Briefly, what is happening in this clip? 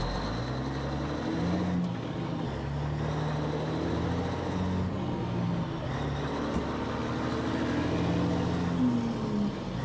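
Peterbilt 362 cabover's Caterpillar diesel engine pulling a heavy load away, working up through the gears.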